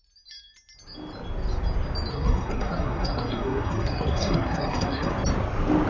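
Light, high-pitched chime tinkling, scattered irregular strikes starting about half a second in, over a low steady rumble that fades in at the same time.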